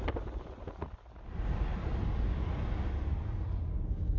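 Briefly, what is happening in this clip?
Steady low rumble of road and wind noise from a car driving along.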